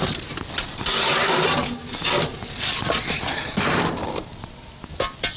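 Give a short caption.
Kitchen handling noises: rustling and scraping as things are lifted from a box.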